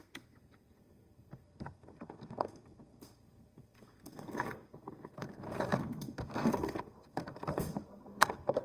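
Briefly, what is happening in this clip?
Irregular clicks, taps and rustling of things being handled close to the microphone.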